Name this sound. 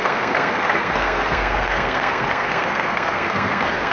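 applause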